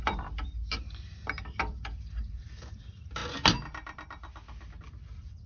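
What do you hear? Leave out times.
Hand tools clicking and knocking on the metal fittings of a truck air dryer as they are worked loose. The clicks are irregular.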